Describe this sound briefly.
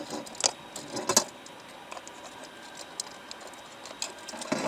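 Underwater sound from inside a baited wire crab trap.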